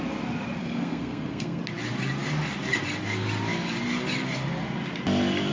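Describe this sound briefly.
Hand file rasping back and forth on a knife blade at a steel anvil block.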